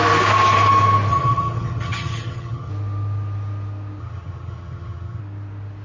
Rue Roger Lejeune, Tournai, Belgium - Gare de Froyennes
Froyennes train station, train departure during summer, almost no people. Recorded with a Zoom H5 and the XY-H5 microphone
Wallonie, België / Belgique / Belgien, 7 August 2020